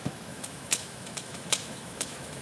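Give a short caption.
A fire crackling.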